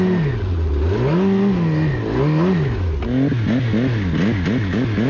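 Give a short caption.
Yamaha snowmobile engine, ridden under changing throttle.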